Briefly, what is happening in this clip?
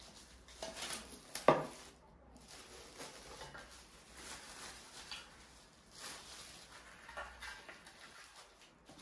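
Tableware clinking.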